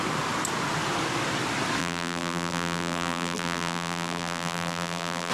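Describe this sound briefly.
Steady rush of a waterfall's falling water.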